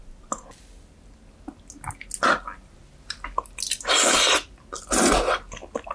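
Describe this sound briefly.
Close-miked eating of soft roasted beef bone marrow: wet, squishy chewing and mouth clicks.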